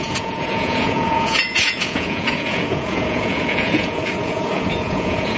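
Forging-shop machinery running steadily, with a steady whine and a few sharp metallic clicks about half a second and one and a half seconds in.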